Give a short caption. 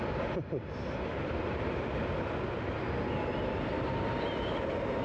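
Wind rushing over a helmet-mounted microphone on a Harley-Davidson LiveWire electric motorcycle accelerating to about 75 km/h.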